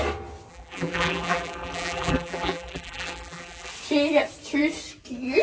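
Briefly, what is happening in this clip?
Indistinct talking, with a few knocks and clunks of feed containers and their lids being handled.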